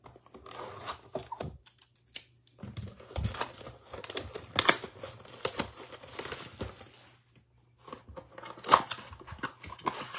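Plastic shrink-wrap being torn and crinkled off a cardboard trading-card blaster box, then the box's cardboard flap pulled open: irregular crackling and tearing with a couple of short pauses.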